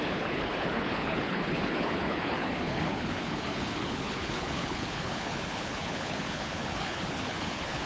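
River water rushing steadily over a shallow rock ledge as small whitewater rapids.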